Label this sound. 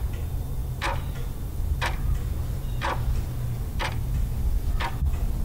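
clock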